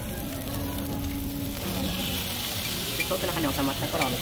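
Hamburg steak sizzling on a hot iron plate. The sizzle swells about two seconds in as sauce is spooned onto the plate and steam rises.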